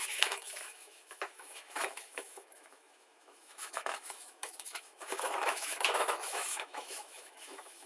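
Large paper instruction sheet being flipped and unfolded by hand, rustling in irregular spells with small crisp clicks and a short lull about three seconds in.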